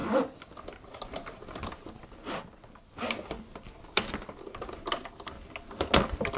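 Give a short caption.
Irregular clicks, taps and rustles of cardstock and die-cutting tools being handled.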